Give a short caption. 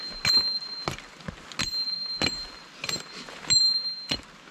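A metal blade chopping wood.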